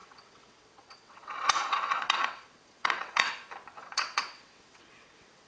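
Ceramic espresso cups scraping and clinking on the perforated metal drip tray of a manual lever espresso maker as they are swapped, in three clattering spells about one, three and four seconds in.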